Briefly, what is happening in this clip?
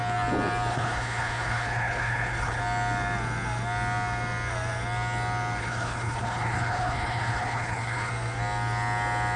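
Wahl Figura cordless lithium-ion horse clipper running with its five-in-one blade while clipping the coarse hair of a horse's fetlock.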